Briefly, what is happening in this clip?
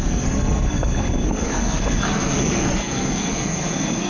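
Moscow Metro train running.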